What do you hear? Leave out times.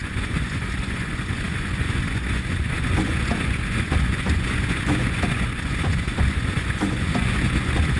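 Wind buffeting a camera mounted on the outside of a moving car, over the hiss of tyres on a wet road.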